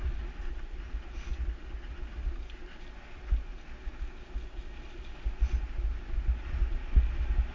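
Mountain bike, a Specialized Stumpjumper, rolling fast over a leaf-strewn dirt singletrack: a steady noise of tyres on dirt and leaves under an uneven low rumble of jolts and wind buffeting on the mounted camera's microphone.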